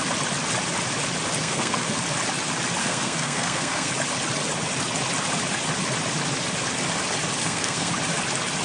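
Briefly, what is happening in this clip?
A steady, even rushing noise, like running water, with no breaks or distinct calls.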